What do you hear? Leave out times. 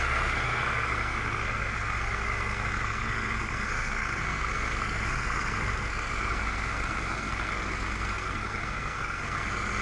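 Propeller and motor whine of a low-flying aircraft, heard from a camera mounted on it. The high whine is steady, with a lower pitched tone that shifts up and down a few times, over low wind rumble.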